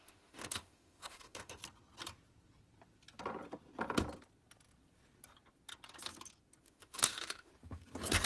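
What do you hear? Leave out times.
Handling noise from a disassembled Kodak Carousel 850H slide projector.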